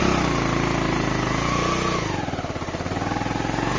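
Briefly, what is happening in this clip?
Motorcycle engine running under load as the bike climbs a steep, stony cobbled track, its revs rising and falling over and over.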